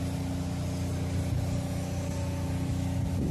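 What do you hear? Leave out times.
Pneumatic high-pressure water-cleaning machine running: a steady mechanical drone with a low hum, and a few louder irregular surges.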